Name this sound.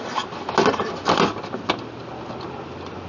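cable connectors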